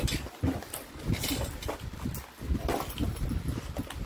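Cardboard toy boxes and plastic packaging handled on a table: a few irregular knocks and rustles, with one sharper knock about two-thirds of a second in.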